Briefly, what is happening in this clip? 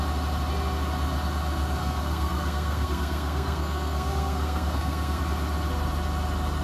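Kubota DC-68G combine harvester running steadily while its grain auger unloads paddy. A constant deep diesel hum sits under several steady whining tones.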